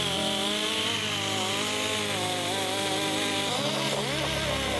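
Rotary tool spinning a wire brush wheel against a cast copper trivet: the motor whine wavers up and down in pitch as the brush is pressed and moved over the metal, over a steady scratchy hiss of wire bristles on copper.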